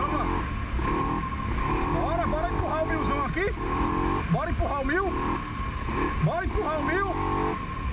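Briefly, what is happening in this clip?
Segway Snarler 570 ATV's single-cylinder engine running under way on a dirt trail, its pitch rising and falling with the throttle.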